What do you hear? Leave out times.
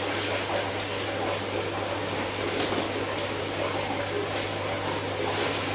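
Water running steadily in a bathroom as a dog is washed, over a constant low hum.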